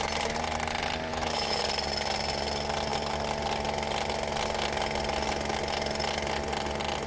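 A chisel cutting a cable chase down a plaster wall: rapid, continuous hammering with a steady hum under it.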